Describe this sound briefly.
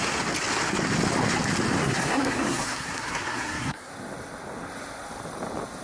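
Heavy truck engine running hard and revving as the truck works through broken river ice, loud and rough with noisy stretches.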